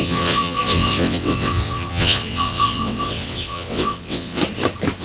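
Goats close by, with scattered knocks and shuffling and a louder rustling burst about two seconds in.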